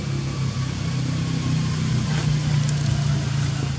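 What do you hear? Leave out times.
Steady low engine hum, like a motor vehicle running, with a few faint clicks scattered through it.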